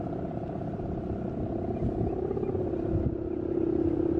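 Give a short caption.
Steady humming drone of a guangan, the bow hummer strung across the top of a large Balinese bebean kite, vibrating in the wind.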